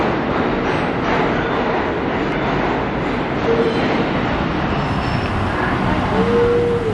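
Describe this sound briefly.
New York subway station noise: a train running with a steady rumble and rattle.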